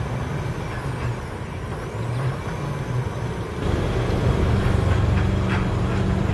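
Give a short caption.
Concrete 3D printer running, its gantry motors whining in pitches that rise and fall as the extruder nozzle moves along the curved wall, with a few sharp clicks.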